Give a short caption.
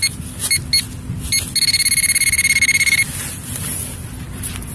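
Pinpointer probe beeping as it finds metal in the grass.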